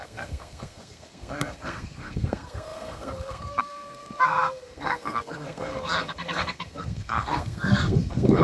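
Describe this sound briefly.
A flock of domestic geese honking, with short repeated calls coming in quick runs, several birds calling over one another.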